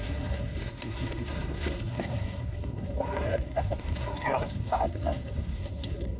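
A young puppy whimpering: a few short, wavering high-pitched cries about halfway through, over a steady low rumble.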